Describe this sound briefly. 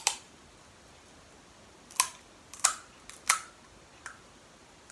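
Crisp cracking of hollow fried panipuri (golgappa) shells as they are punctured with the fingers.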